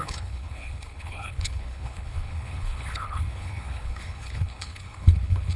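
Wind buffeting a helmet-mounted camera microphone as a low, uneven rumble, with faint voices and a sudden thump a little past five seconds in. The drag bike's engine is not running.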